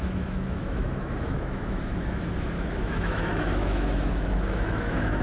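Steady roadside traffic rumble with wind buffeting the microphone.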